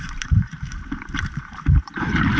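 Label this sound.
diver breathing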